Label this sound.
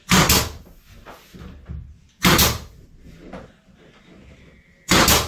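nail gun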